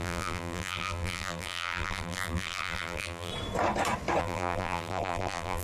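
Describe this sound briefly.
A steel spoon stirring curd and ground spices in a stainless steel bowl, with repeated clinks and scrapes of the spoon against the bowl's sides.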